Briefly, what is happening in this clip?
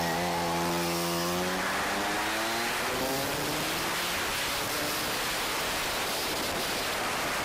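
Rotax DD2 racing kart's two-stroke engine running at speed. Its pitch climbs and drops again and again as it accelerates and slows.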